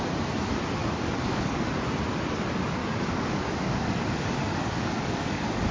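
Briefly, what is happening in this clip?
Floodwater of a river in spate rushing past in a fast brown torrent: a steady, loud rushing noise.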